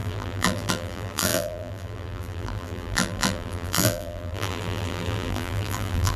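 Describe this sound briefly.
Sharp metallic knocks of a hand tool on the axle of an electric-bike hub motor: six strikes in two groups of three, the last of each group the loudest with a short ring.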